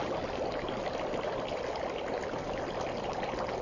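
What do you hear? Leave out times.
Bath water trickling and flowing in a steady, gentle stream.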